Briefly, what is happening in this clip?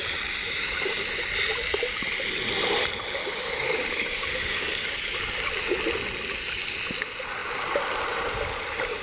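Water gurgling and sloshing around an underwater camera, with many small irregular pops and bubbling sounds.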